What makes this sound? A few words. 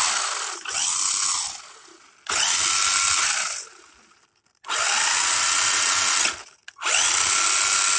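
RC truck motor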